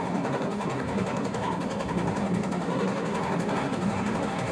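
Buffalo-Springfield steam roller running as it is driven along, a loud, steady mechanical sound with a fast, even rhythm.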